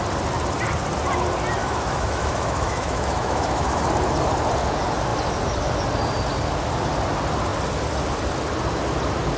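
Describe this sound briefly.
Meadow nature ambience.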